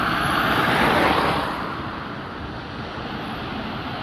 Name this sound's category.
Soundscapes > Urban